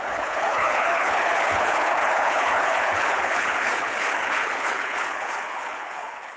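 Audience in an opera house applauding, with a few voices calling out in the first seconds. The applause fades away near the end and is cut off.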